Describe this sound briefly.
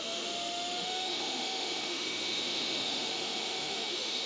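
64 mm electric ducted fan of a HobbyKing Stinger Mk2 RC jet on a static ground run.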